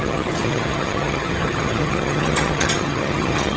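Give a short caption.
Scattered metallic clicks and knocks as a bicycle saddle's clamp and seat post are handled and fitted together.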